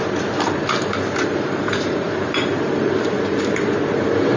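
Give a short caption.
Sharp clicks of a metal spoon against a bowl and crisp puri shells cracking as they are filled with potato mixture, over the steady hum of a small fan.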